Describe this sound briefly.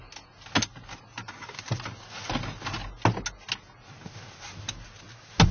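Clicks and knocks of plastic dash trim being pulled off a 2008 Dodge Avenger's dash.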